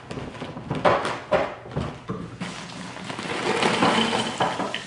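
Plastic zip-top bag being pulled open and rustled, with a few sharp crackles about a second in, then chopped onions pouring out of it into a ceramic slow-cooker crock in a longer rustling slide.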